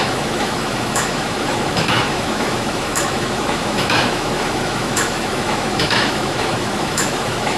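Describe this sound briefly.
Wooden gear clock's wooden detent escapement, in a tourbillon cage, ticking steadily.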